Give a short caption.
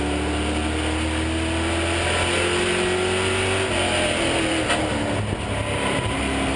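Stock car engine heard from inside the cockpit of a #33 Chevy Monte Carlo sportsman car at racing speed.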